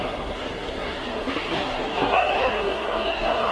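Kintetsu limited express electric train running slowly along the station platform, its wheels rumbling on the rails, with a high thin squeal from about one and a half seconds in.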